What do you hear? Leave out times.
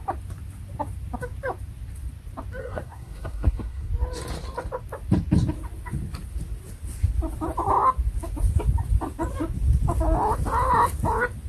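A small flock of hens clucking in short, scattered clucks.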